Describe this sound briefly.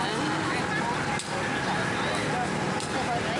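Street ambience of steady traffic and motorbikes, with people's voices talking.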